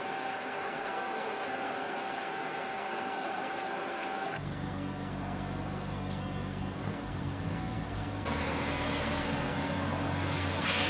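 Metalworking machine tools running. First comes a milling machine cutting a steel bar under coolant, with a steady whine over a hiss. About four and a half seconds in, the sound cuts to the deeper, steady hum of a large engine lathe turning a workpiece.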